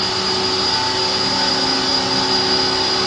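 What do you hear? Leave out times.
CopterX 450 Pro electric RC helicopter in flight: a steady high-pitched whine from the motor and gears over the hum of the spinning rotors, its lower tones wavering slightly as it manoeuvres.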